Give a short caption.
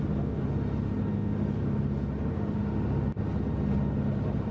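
Charter fishing boat's engine running steadily under way at speed, a constant low drone, with the churning wake and rushing air behind it.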